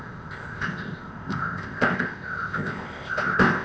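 Programme sound playing at low volume through a Sony Bravia LCD television's built-in speakers: faint, indistinct sounds with a couple of short louder moments about two seconds in and near the end.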